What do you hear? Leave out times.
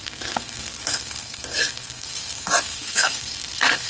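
Fried rice sizzling in a metal wok as a metal spoon stirs and scrapes it, with frequent sharp clicks of the spoon against the pan.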